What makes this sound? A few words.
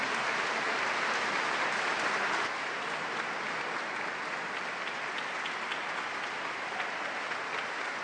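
applause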